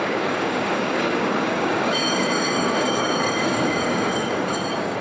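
San Francisco cable cars running on their track with a steady rumbling noise. About two seconds in, a high-pitched metallic squeal joins in and lasts about three seconds. The sound fades near the end.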